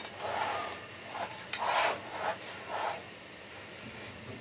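A knife sawing horizontally through a soft chocolate sponge cake on a plate: a sharp click at the start, then a few soft scraping strokes. A steady high-pitched pulsing trill runs underneath.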